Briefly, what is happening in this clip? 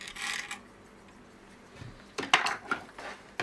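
Clinks and rattles of small metal parts and a lamp fitting being handled and tightened against a bench drill's cast-iron head, in two spells of sharp clicks with a quieter gap between them.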